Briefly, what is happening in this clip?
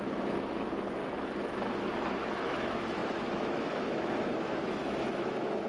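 A formation of military helicopters, two AgustaWestland Merlin Mk3s and two Wildcat AH1s, flying past: a steady drone of rotors and turbine engines over a low, rhythmic pulsing of the blades.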